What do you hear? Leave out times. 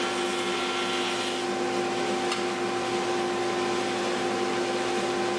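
Delta jointer running steadily, its motor and cutterhead humming as the edges of glued-up bent-lamination strips are fed over it.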